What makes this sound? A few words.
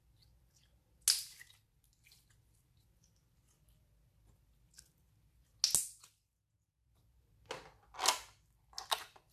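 slime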